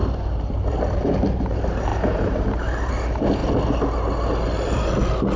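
Small RC truck's 390-size brushed electric motor whirring in short bursts as it is driven across grass, over a steady low rumble.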